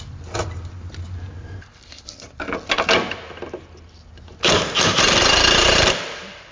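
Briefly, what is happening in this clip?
Compact cordless impact wrench hammering, running a bolt in on the rear suspension. A few light knocks come first.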